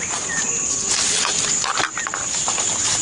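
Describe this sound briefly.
Steady high-pitched buzzing of insects in the undergrowth.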